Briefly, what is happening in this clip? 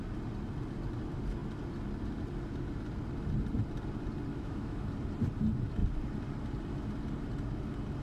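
Inside the cabin of a VW Winnebago Rialta motorhome: the engine note rises as it accelerates.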